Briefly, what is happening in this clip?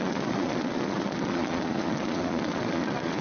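Dense, continuous barrage of fireworks rockets: a steady loud hissing and crackling din with no let-up.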